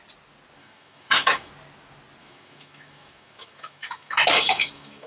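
Scallop half-shells clacking against each other and a plastic basket as they are handled, in two short bursts of clatter, about a second in and near four and a half seconds in, with a few light clicks in between.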